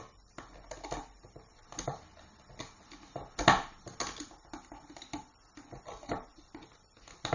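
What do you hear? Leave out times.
Irregular small clicks and snaps of rubber loom bands being lifted off the plastic pins of a loom with a hook, with a louder snap now and then.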